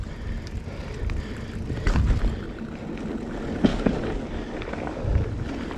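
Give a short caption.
GT Aggressor Pro hardtail mountain bike ridden over a dirt singletrack: tyre noise on the dirt with rattling and sharp knocks as the bike goes over bumps.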